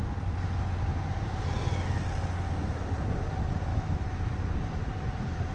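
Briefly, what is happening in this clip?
Steady low rumble of a motorbike riding slowly along a street.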